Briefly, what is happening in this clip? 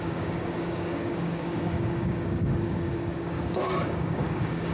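Heavy demolition machinery running steadily with a low, even engine hum.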